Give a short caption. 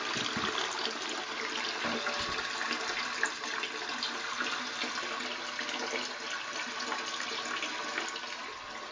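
1972 Norris-Thermador toilet flushing.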